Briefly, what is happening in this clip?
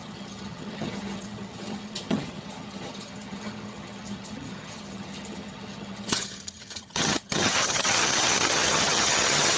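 Electric arc welding a bead on steel.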